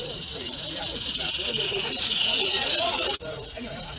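Steady hiss of a small live-steam garden-railway locomotive, swelling to its loudest about two-thirds of the way in and then cut off abruptly near the end.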